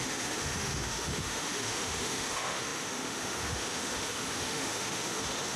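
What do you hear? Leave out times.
Cordless electric hair clipper buzzing steadily as it is run over a man's scalp, cutting the hair down close to the skin.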